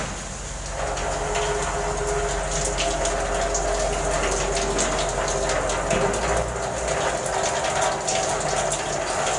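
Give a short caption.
A short knock.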